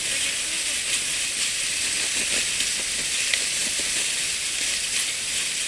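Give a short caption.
Sled sliding down a packed-snow slope: a steady, high hiss of the sled on the snow.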